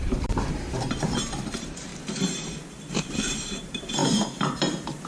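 Ferris IS1000 mower deck spindle pulley and V-belt turned by hand, with a low scraping and a few short metallic clinks and rattles from the pulley and spindle.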